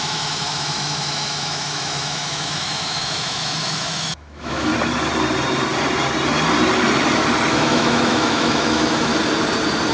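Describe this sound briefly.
Electric-converted Craftsman GTV/16 garden tractor driving, its NetGain Warp 9 electric motor and belt drive making a steady hum under an even hiss.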